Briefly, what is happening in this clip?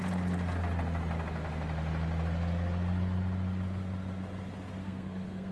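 Kubota rice combine harvester's diesel engine running steadily as the machine harvests.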